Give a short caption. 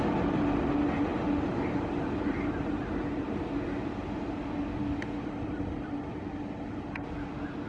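Amrit Bharat Express push-pull train with its WAP-5 electric locomotive running past on the rails.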